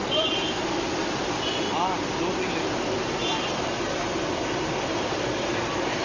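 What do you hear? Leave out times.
Samosas deep-frying in a large karahi of hot oil, a loud steady sizzle, mixed with street noise.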